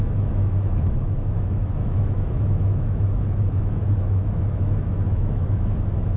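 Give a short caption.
Steady drone of a car driving along, heard from inside the cabin: a continuous low road-and-engine hum with noise above it, unchanging throughout.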